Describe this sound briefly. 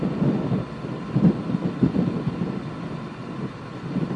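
Wind buffeting the microphone.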